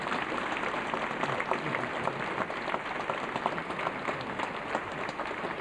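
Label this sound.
audience applause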